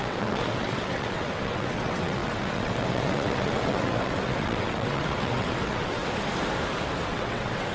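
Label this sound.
ocean waves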